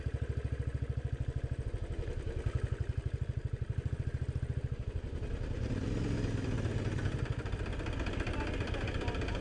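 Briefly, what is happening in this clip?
Motorcycle engine running at low speed with an even, rapid pulsing beat, heard up close from on the bike.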